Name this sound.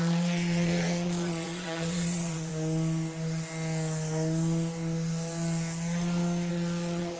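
orbital sander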